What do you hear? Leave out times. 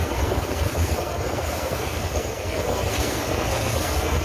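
Longtail boat under way: its engine runs steadily under the wash of water along the hull, with wind buffeting the microphone.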